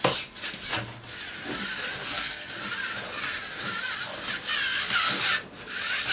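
LEGO Mindstorms NXT scorpion robot walking: its servo motors whirring and plastic gears and legs clattering, with a few sharp clicks near the start.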